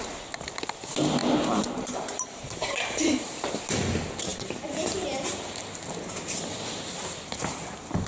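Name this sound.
footsteps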